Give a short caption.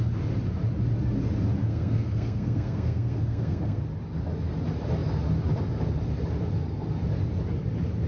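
A 71-605 (KTM-5M3) tram running, heard from inside the passenger cabin: a loud, steady low rumble.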